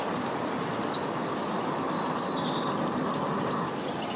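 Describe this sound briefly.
Steady hiss of rain with scattered drips.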